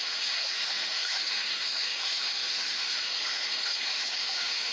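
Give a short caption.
Small garden pond fountain splashing steadily into the water: a faint, even wash of running water.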